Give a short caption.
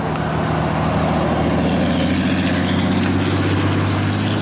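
Lifted pickup truck's engine running as it drives past.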